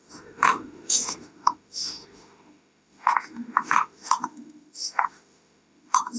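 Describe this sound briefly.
Typing on a computer keyboard: short, sharp key clicks in uneven bursts with brief pauses between them.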